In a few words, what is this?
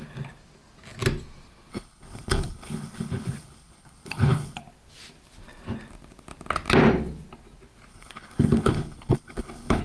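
carving knife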